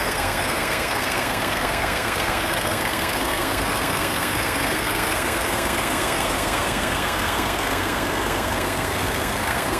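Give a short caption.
Engines of a line of vintage tractors running steadily as they drive past one after another on a gravel shore track, a continuous mix of engine noise with no single engine standing out for long.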